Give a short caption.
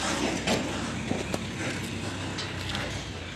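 CNG compressor package running.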